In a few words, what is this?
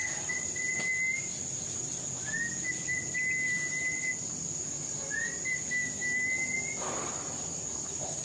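insects and bird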